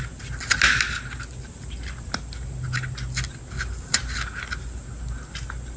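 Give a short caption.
Thin screwdriver prying and scraping at the black plastic parts of a BMW E46 side-mirror actuator, working to release the motor: scattered small clicks and scrapes.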